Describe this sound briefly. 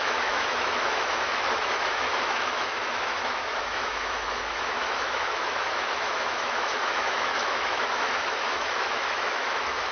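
Steady rain falling on a perspex shed roof: a dense, even hiss of drops on the plastic sheeting, with the odd sharper single drop tick standing out.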